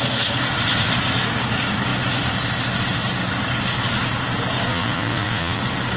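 Helicopter running on the ground, its engine and rotor making a steady noise with a low hum, a little louder for a moment at the start.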